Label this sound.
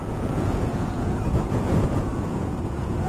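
wind noise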